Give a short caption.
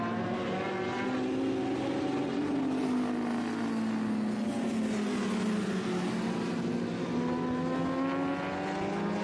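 Several endurance-racing motorcycles running hard on track, their engine notes overlapping. The pitch rises and falls again and again as they accelerate and slow for corners.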